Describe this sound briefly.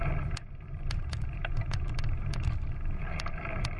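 A small motorbike engine running steadily while riding a bumpy dirt track, with wind rumbling on the microphone and frequent sharp clicks and knocks from the rough ground.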